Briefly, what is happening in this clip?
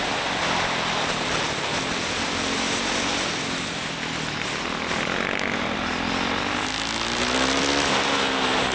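Yamaha YZ450F's single-cylinder four-stroke engine being ridden hard, its pitch rising and falling again and again as the throttle opens and closes.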